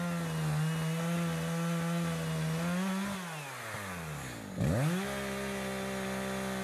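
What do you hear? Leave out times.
New Echo CS-590 Timber Wolf chainsaw, a two-stroke, run at high revs through cuts in fallen timber.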